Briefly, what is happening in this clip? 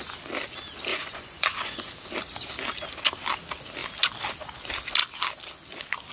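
Close-up eating sounds: grilled fish pulled apart by hand and chewed.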